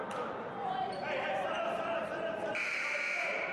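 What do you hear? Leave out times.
Basketball gym sounds.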